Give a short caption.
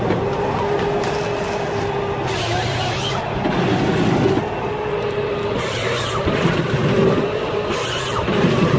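Wheeled forestry harvester working: its diesel engine runs steadily with a whine, and short hissing noises come again and again as the boom and harvester head move.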